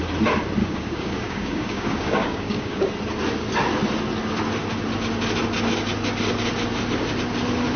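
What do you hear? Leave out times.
Two freight trains rolling past at once: a string of tank cars and a train of intermodal flatcars, their wheels rumbling and knocking over rail joints.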